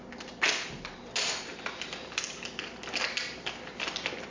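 Small plastic parts bags crinkling and rustling in the hands as they are opened, in a series of short bursts.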